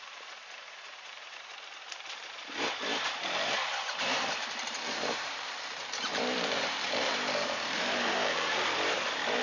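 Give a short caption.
300cc enduro motorcycle engine being ridden off-road.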